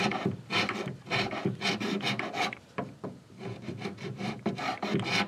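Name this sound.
hand scraper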